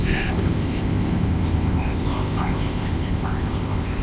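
Spectators calling out to BMX riders during a race, a few short high shouts, over a steady low hum.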